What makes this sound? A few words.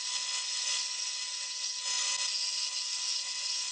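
lathe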